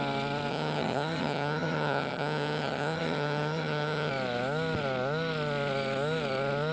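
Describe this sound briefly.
Husqvarna 542RBS 42cc two-stroke backpack brush cutter running at high revs, its square 2.4 mm nylon line cutting cogon grass. The engine pitch rises and falls in steady waves as the head is swung through the grass under load.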